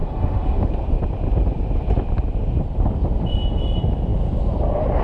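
Wind buffeting the microphone of a pole-held camera during a tandem paraglider flight: a loud, steady low rush.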